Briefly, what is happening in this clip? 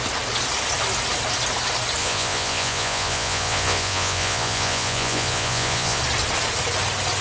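Steady rush of water circulating through an aquaponics system, over a low constant pump hum, with a few faint clicks of lava rock being dug through.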